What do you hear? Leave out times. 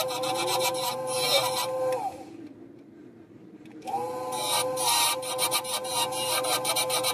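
Wood lathe running with a steady motor whine while a hand-held turning chisel cuts the spinning wooden goblet stem, the cut heard as a dense scraping hiss.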